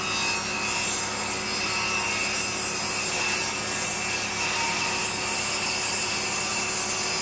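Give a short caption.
Circular saw cutting through the wooden tail of a gable truss to trim it to length.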